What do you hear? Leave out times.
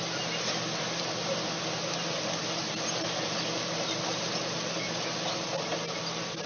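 Tractor engine running steadily as it pulls a peanut digger-inverter through the field, a low hum under a strong, even hiss from the machine working the soil and vines.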